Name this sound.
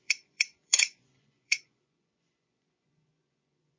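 computer mouse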